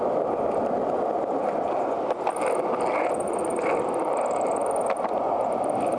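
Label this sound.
skateboard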